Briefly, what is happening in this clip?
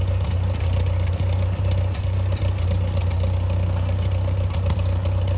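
Compact loader tractor's engine idling loudly and steadily, heard close up from on the machine.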